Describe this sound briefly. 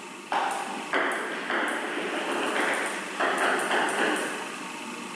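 Table tennis ball knocking on the table and the bats.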